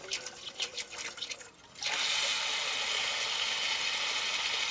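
Water from an outdoor tap running steadily into a container, coming on suddenly about two seconds in. Before that there are a few light drips and taps.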